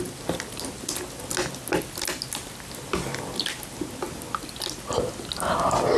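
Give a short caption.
Close-miked mouth sounds of a person eating beef seaweed-soup ramen.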